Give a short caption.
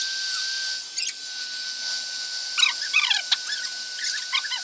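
Handheld hair dryer running steadily, a high whine over an airy hiss. Over it, a Pomeranian puppy gives short high squeaks and whimpers.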